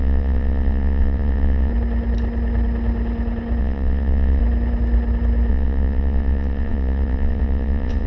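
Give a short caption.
A motor heard underwater, running steadily: a strong low hum with a constant whine above it. A few faint sharp clicks come now and then.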